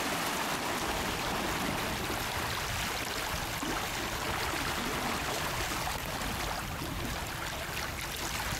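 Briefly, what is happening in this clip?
Small sea waves lapping and washing against rocks at the water's edge.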